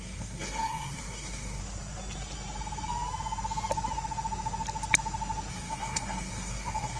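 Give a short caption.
Animal calls: a few short rising chirps.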